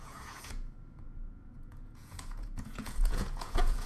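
A 2020-21 Upper Deck Series 1 hockey card pack wrapper being torn open and crinkled by hand, with sharp crackles that grow louder in the second half.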